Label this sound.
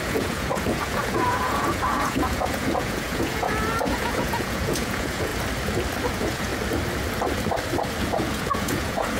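chicken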